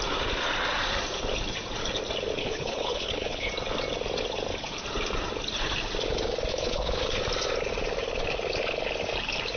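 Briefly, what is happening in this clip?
Frogs croaking in a pond during mating.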